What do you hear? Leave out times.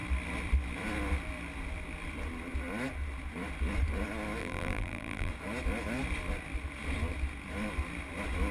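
Dirt bike engine heard from on board, its pitch repeatedly rising and falling as the rider works the throttle, with heavy wind rumble on the microphone.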